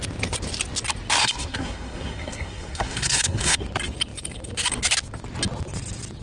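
Clinks and short scrapes of metal tools being worked on the end of a copper pipe, in irregular bursts over a steady low rumble.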